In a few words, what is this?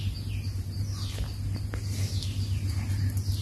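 bird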